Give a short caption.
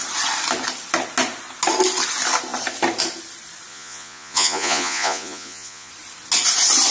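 Metal spatula stirring and scraping potatoes and fenugreek greens in a metal kadhai, with irregular clinks and scrapes against the pan over the sizzle of the food frying.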